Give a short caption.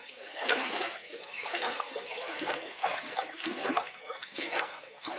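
Shallow floodwater splashing and trickling, with many small irregular splashes.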